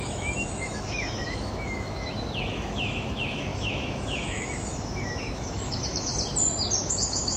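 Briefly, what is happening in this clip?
Many small birds chirping and singing in quick, overlapping short calls and trills, over a steady low rumble.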